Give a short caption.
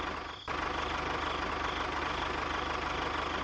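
An engine running steadily, the engine sound of a miniature tractor at work.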